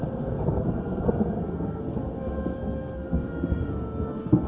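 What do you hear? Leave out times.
Thunderstorm.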